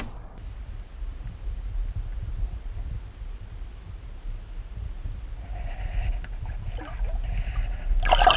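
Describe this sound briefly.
River water sloshing and trickling around a caught muskellunge held in the water for release, over a low rumble of water against the camera.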